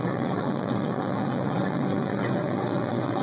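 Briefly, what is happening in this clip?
Steady rush of circulating water from a saltwater stock-tank aquarium's pumps and return plumbing, with a steady low pump hum underneath.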